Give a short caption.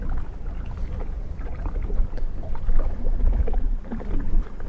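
Wind buffeting the microphone over choppy water lapping against a small jon boat's hull, a loud rumbling that rises and falls.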